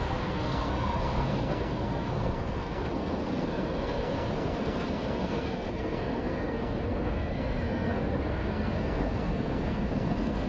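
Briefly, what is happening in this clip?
A long freight train passing at a level crossing.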